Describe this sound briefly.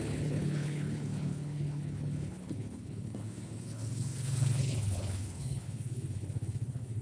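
A motor vehicle engine running steadily.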